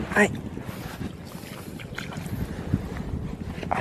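Wind rumbling on the microphone over shallow, stirred-up tide-pool water, with a few small clicks. A brief vocal sound comes just after the start.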